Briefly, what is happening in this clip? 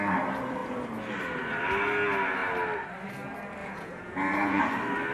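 Cattle lowing: a run of long moos, one after another.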